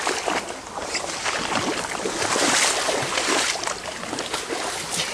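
Repeated water splashing from a large hooked rainbow trout thrashing at the surface close by during the fight, loudest about halfway through.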